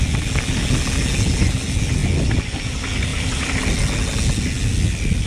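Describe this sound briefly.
Mountain bike riding a dirt trail: an uneven low rumble of tyres and air on the microphone, with scattered rattles and clicks from the bike.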